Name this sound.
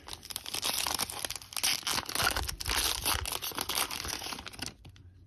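foil wrapper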